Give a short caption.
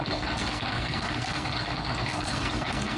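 Newspaper rustling and crackling as a costume made of newspaper is handled and put on.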